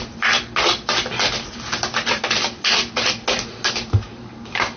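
A deck of oracle cards being shuffled by hand: a quick, irregular run of soft card slaps and flicks that stops shortly before the end.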